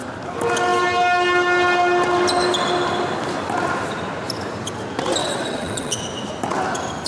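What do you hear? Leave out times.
Tennis rally on a hard court.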